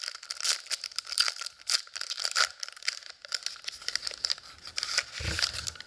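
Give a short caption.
Foil trading-card pack wrapper being torn open and crinkled in the hands.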